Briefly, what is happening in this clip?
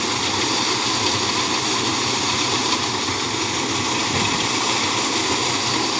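Tractor-driven maize sheller running steadily while cobs are fed in. The machine and the tractor engine driving it make one loud, even rushing noise, with husk and dust blowing out of the sheller.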